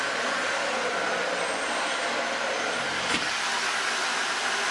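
Dyson Ball Multifloor 2 upright vacuum cleaner running steadily with a faint whine while being pushed over carpet, its cleaner head fitted with O-rings that hold up the sole plate so air can flow in rather than the head sealing down onto the pile. A single sharp click comes about three seconds in.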